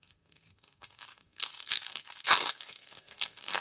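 A foil trading-card pack wrapper being torn open and crinkled by hand, a dense crackling that starts about a second in and keeps up to the end.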